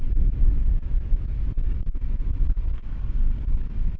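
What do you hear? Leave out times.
Fishing boat running across open water, heard mostly as a loud, steady wind rumble on the microphone.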